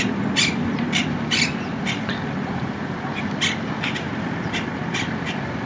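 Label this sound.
bird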